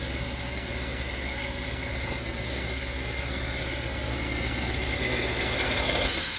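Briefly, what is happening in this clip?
Steady mechanical drone with a constant hum, growing slightly louder.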